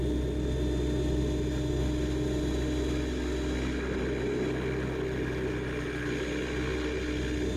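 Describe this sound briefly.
Camera drone's motors and propellers humming steadily in flight.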